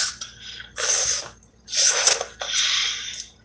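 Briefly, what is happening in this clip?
A child slurping noodles: about six short hissing slurps.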